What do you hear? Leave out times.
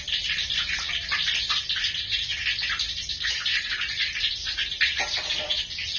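An egg omelette frying in a wok of plentiful hot oil, sizzling and crackling with spatter.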